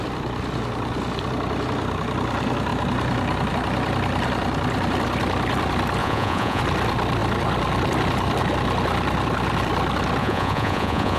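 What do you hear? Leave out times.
Evinrude E-Tech 75 hp two-stroke direct-injection outboard running under way, heard up close over the rush of water.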